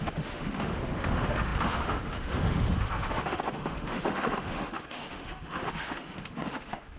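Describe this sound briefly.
Mountain bike riding fast down a rough dirt trail: tyres rolling over stones and roots and the bike rattling and clattering with each bump, over a steady low rumble of wind and ground noise.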